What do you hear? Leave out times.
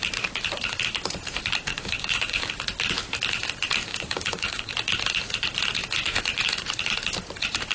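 Fast, continuous typing on the GRIN Type-R, a 65% custom mechanical keyboard with MX-style switches: a dense stream of key clacks, with a few short pauses between bursts.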